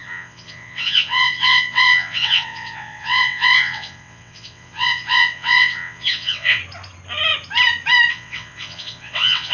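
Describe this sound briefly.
Alexandrine parakeet making short, repeated chirping calls in quick clusters.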